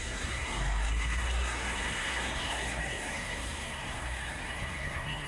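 Street traffic noise as a vehicle passes close by: a low rumble swells about half a second in, then its hiss fades away over the next few seconds.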